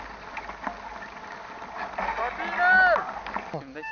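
Wind rumble and rattling handling noise on a small action-camera microphone moving with a bicycle over open ground, with scattered clicks. About three seconds in, a short high call rises and then falls away sharply.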